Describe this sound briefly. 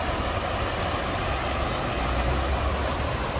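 Rain-swollen river rushing: a steady noise of fast-flowing floodwater with a low rumble underneath.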